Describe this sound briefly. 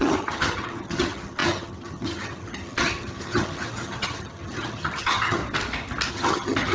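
Household goods being packed into a cardboard shipping box: irregular knocks and clicks as items are set against the cardboard and each other, with bursts of package rustling.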